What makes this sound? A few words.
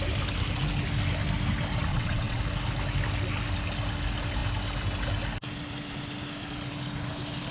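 trickling liquid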